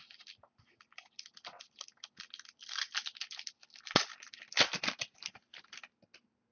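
Hands handling and sorting trading cards on a tabletop: a quick, uneven run of clicks and rustles, busiest midway, stopping near the end.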